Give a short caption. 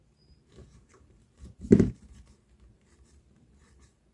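Crochet hook and terlenca yarn rubbing and scratching faintly as stitches are worked.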